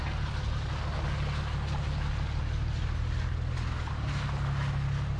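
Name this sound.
car engine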